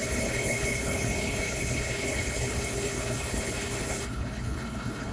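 ReefBot automated reef water tester's small motors running during a rinse cycle: a steady whine over a low hum, the whine cutting off about three and a half seconds in.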